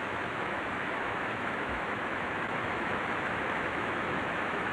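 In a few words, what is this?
rain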